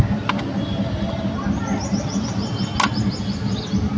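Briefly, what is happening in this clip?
Small plastic clicks and taps as a screwdriver works the screw on the battery cover of a plastic toy RC car's underside.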